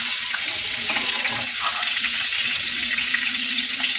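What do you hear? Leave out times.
Prawns frying in hot oil in a steel kadai, a steady sizzle, with a few sharp taps and scrapes of a utensil against the pan as the fried prawns are lifted out.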